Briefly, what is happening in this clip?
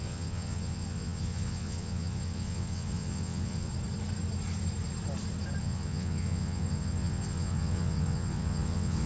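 Forest insects droning steadily in a high, even tone over a low background hum, with a few faint ticks.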